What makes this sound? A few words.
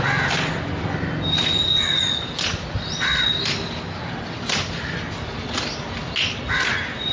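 towel slap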